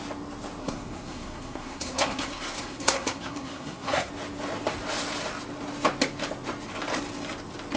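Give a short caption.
Paper label web rustling and crinkling as it is threaded by hand over the rollers of a roll-fed label printer, with scattered light clicks and knocks against the machine's metal frame. A faint steady hum runs underneath.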